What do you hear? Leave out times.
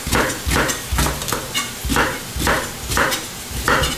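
A few light clicks as a leek is handled and trimmed.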